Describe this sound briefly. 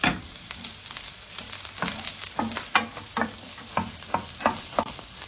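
Chopped onions sizzling in oil in a nonstick frying pan.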